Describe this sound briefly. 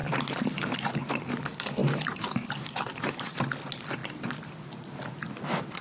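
Close-miked wet chewing and lip smacking on mouthfuls of cheesy lasagna: a dense run of sticky, wet clicks, with a wooden spoon scooping from the pan.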